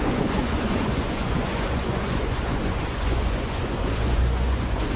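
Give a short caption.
Off-road SUV fording a rocky mountain creek: rushing, splashing water around the tyres and wind buffeting the outside-mounted microphone, over a steady low rumble.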